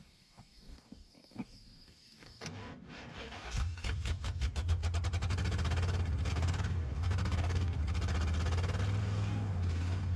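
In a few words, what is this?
van engine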